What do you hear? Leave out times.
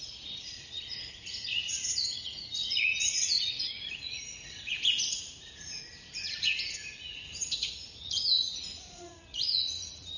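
A dense chorus of many birds chirping and trilling, with calls overlapping thickly and swelling and fading in loudness.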